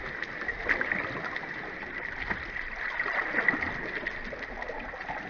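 Underwater ambience from a dive camera: a steady watery hiss with scattered faint clicks.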